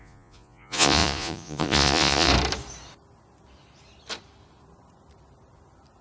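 Metal security screen door rattling and knocking for about two seconds as it is handled and opened, then a single sharp click a little later.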